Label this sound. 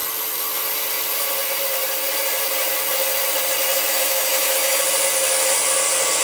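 wood lathe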